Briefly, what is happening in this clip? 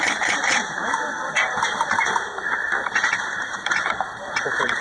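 Airsoft guns firing.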